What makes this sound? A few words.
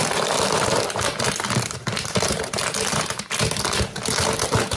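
plastic packet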